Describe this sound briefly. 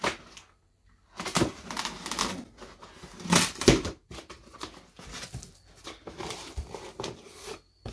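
A knife slitting packing tape along a cardboard box in a series of scraping strokes, with the tape tearing.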